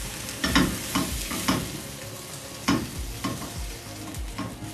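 Diced tomatoes frying in olive oil in a nonstick pan over a gas flame, a steady sizzle, with a silicone spatula stirring and scraping the pan in short irregular strokes as the tomato sauce cooks down.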